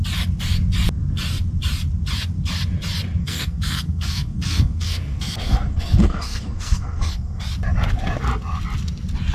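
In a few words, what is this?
spray can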